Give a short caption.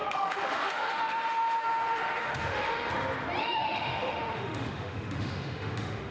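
Basketball game sounds in a large sports hall: the ball repeatedly bouncing and thudding on the hardwood court while players and spectators call out, all echoing in the hall.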